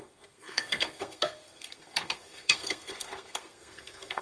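Steel ring spanner clinking and rattling on the loosened front sprocket nut of a Suzuki Bandit as it is worked off the shaft: a string of irregular sharp metal clicks with a brief ringing, starting about half a second in.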